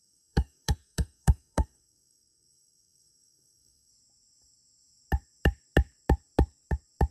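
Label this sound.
knocking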